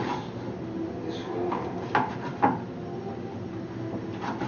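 Chef's knife chopping a protein bar on a plastic cutting board: four sharp knocks of the blade striking the board, two of them close together midway.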